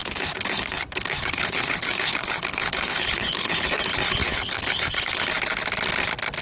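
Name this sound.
camera shutter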